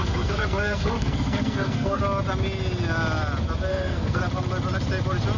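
Auto-rickshaw engine running steadily with a low rumble, heard from inside the open cab, with a man's voice talking over it.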